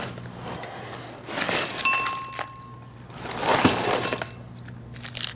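Breakfast-table sounds: spoons clinking in cereal bowls, one short ringing clink, and rustling newspaper pages, then near the end a quick run of crinkling as hands dig into a cereal box.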